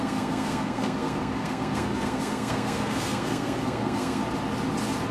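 Gloved hands patting and pressing paper towels onto a raw chicken to dry its skin, soft paper rustles over a steady background hum.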